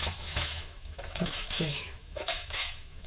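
Several sharp clicks and light clatters of small hard parts being handled on a workbench, as multimeter test probes and an electrolytic capacitor are picked up to test the capacitor. The loudest clicks come in a cluster about one and a half seconds in and again near three seconds.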